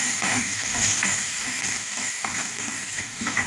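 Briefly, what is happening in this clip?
Onion-tomato masala with freshly added spice powders sizzling in oil in a pan, stirred with a wooden spatula that makes irregular sharp clicks and scrapes against the pan. It is at the stage of frying until the raw smell of the spices cooks off.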